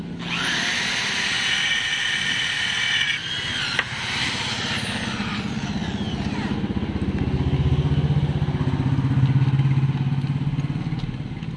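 Corded electric drill running at high speed with its bit boring into steel angle bar: a loud, high-pitched whine that cuts off a few seconds in, then the motor winding down with falling pitch. A lower steady rumble follows near the end.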